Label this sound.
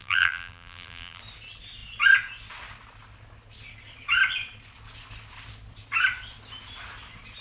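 bulbul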